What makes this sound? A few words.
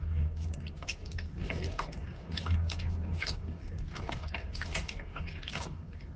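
slime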